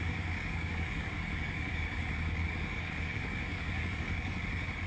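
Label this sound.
motorcycle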